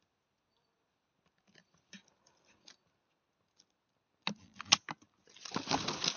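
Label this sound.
leaves rustling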